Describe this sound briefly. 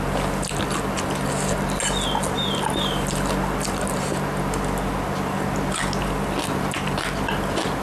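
Close-miked ASMR eating of papaya salad and crab sticks: biting and chewing, with many sharp crunches and wet mouth clicks.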